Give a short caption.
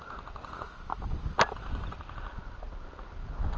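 Airsoft guns firing on full auto in fast rattling bursts, mixed with a sharp click.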